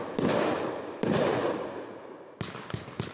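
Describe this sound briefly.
A 500-gram, 21-shot 'Red Light District' firework cake firing in sequence.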